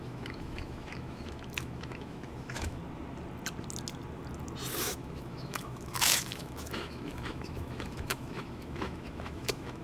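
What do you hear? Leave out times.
Close-miked eating sounds: small wet mouth clicks and chewing.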